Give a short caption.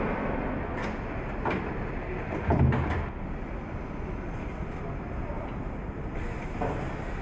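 Car assembly-line factory noise: a steady hum of machinery with scattered clanks and knocks.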